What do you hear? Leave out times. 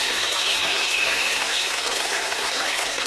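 Water trickling steadily, dense with small dripping and splashing clicks, with short high chirps now and then.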